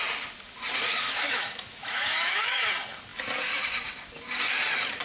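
Radio-controlled buggy driven through snow in about five short throttle bursts, its motor whining up and falling back in pitch with each burst.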